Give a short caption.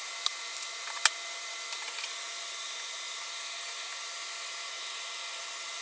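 Wood lathe running with a steady high whine while sandpaper is held to the spinning bowl.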